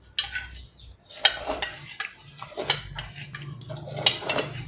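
Eating noodles from a metal pot: a utensil clinks and scrapes against the pot, mixed with slurps, in short irregular bursts.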